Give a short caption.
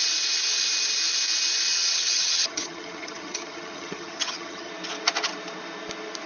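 Angle grinder grinding a small steel plate held against its disc: a high motor whine under a loud gritty hiss.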